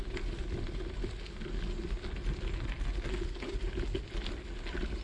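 Wheels rolling over a gravel road: a steady crackly crunch of gravel with a low rumble of wind on the microphone.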